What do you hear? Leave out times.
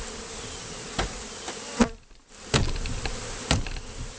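Honeybees buzzing in a steady hum around an open hive, with many bees zipping close past.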